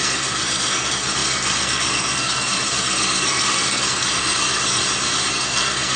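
Table saw running steadily with a high whine while walnut boards are ripped along the fence.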